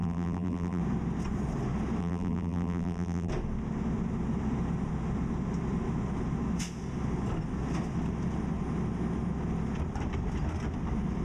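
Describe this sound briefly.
Rear-loading garbage truck's engine and hydraulics running steadily while cart tippers lift and empty wheeled carts into the hopper, with a few sharp knocks of carts and metal.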